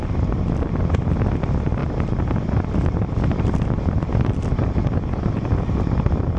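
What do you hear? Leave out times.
Loud, steady wind buffeting the microphone of a camera carried on a bicycle at racing speed, a dense low rumble with no let-up.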